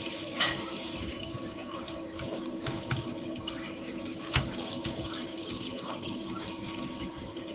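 Steak sauce bubbling and sizzling around a beef fillet steak in a nonstick frying pan, with chopsticks clicking against the pan now and then, the sharpest click about halfway through. A steady low hum runs underneath.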